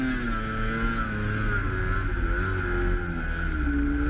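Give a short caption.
Snowmobile engine running under throttle through deep snow.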